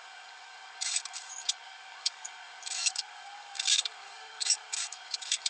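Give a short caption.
About a dozen short, sharp scratches and clicks, a few of them longer strokes, from hand work with a tape measure and pencil while measuring and marking a wooden table leg.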